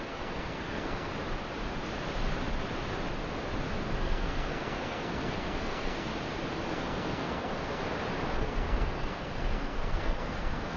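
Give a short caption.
Ocean surf breaking on rocks, a continuous rush.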